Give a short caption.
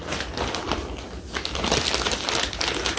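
Packaging crinkling and rustling as it is handled.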